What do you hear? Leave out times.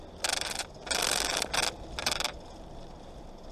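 Plastic dashboard of a motorhome clicking and rattling irregularly while driving, over the steady rumble of the engine and road noise inside the cab.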